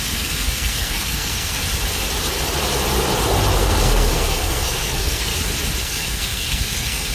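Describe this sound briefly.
Simulated thunderstorm: a steady rain-like hiss.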